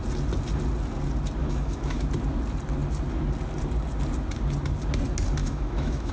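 Plastic cling film crinkling and crackling in many short irregular ticks as hands handle and wrap a log of cookie dough, over a steady low hum.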